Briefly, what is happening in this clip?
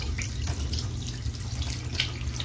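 Wash water from a mini portable washing machine's drain hose pouring into a tub drain.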